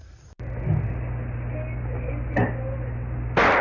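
Steady mains hum picked up by a home security camera's microphone, with a faint click about two and a half seconds in. Near the end comes a sudden, very loud burst: a soda can bursting.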